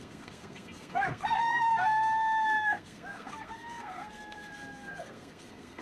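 A rooster crowing loudly once, about a second in, followed at once by a second, fainter crow lasting about two seconds.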